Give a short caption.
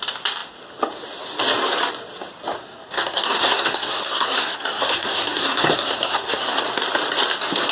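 Crumpled brown paper packing and a cardboard box rustling and crinkling as hands open the flaps and dig through the paper, with scattered clicks and knocks from the cardboard being handled.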